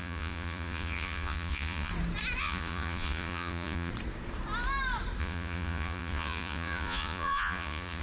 Chiang Kai-shek Memorial Hall, Taipei - Tourists
Square entrance, Sony PCM D50+ Soundman OKM II